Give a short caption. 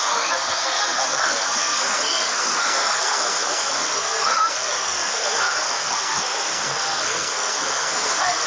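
Steady rush and splash of tall fountain jets falling into a pool, with the chatter of a crowd of voices throughout.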